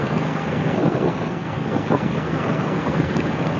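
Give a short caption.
Steady wind buffeting the microphone while riding along a road, with a vehicle's engine running underneath.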